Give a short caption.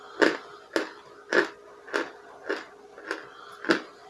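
A person chewing chunks of pressed cornstarch.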